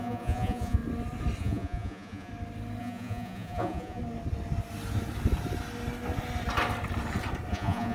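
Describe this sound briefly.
Caterpillar 320GC hydraulic excavator at work: its diesel engine runs at a steady pitch under a continuous rattle and clatter, with a few louder metallic scrapes and clanks along the way.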